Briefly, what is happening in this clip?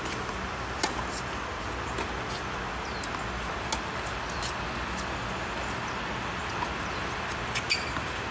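Tennis ball struck by racquets and bouncing on a hard court during a rally.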